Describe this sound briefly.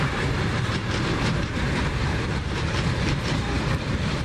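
Train of empty container flatcars rolling past, wheels clacking steadily over the rail joints with a loud, even running noise.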